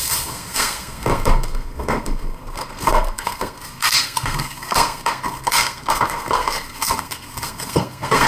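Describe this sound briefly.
Packaging of a sealed Panini Black Gold trading-card box being torn open and handled: irregular crinkling, rustling and tearing, with scattered sharp clicks as the box lid is lifted and the card packs are taken out.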